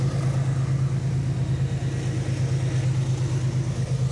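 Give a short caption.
Motorcycle engine running at a steady cruise, heard from the moving bike.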